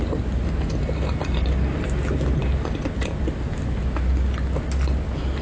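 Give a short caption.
Close-up chewing and biting of a slice of chocolate-topped cream cake.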